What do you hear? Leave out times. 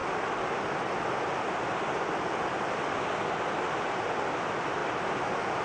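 A waterfall's water pouring steadily over rocks, a continuous rush with no change in level.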